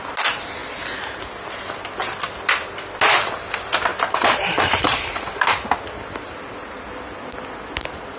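Plastic housing of an electric rice grinder knocking and clicking against a tile floor as it is handled and turned over: scattered sharp knocks, the loudest about a third of half a second in and just before three and a half seconds in, with a run of quicker clicks around five seconds.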